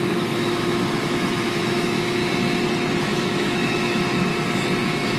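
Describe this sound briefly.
Cotton module truck's diesel engine running steadily under load with a whine from its drive, as the tilted bed takes on a cotton module.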